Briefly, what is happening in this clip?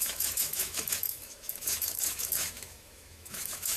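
An apple being grated by hand on a stainless steel grater: quick rasping strokes in runs.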